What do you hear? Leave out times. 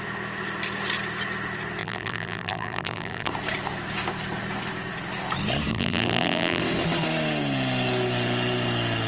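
Portable fire pump's engine idling, with a few sharp knocks over it.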